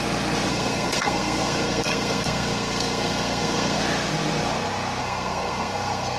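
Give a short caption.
A steady engine hum with several fixed tones runs under a few sharp metallic clicks and taps from the opened paint tin, its lid and a scraper being handled.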